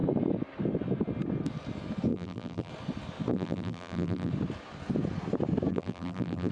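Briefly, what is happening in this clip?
Indistinct voices talking, no words clear.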